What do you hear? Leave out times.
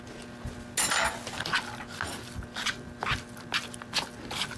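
A fork clicking and scraping irregularly against a plate as raw beef strips are tossed in soy sauce.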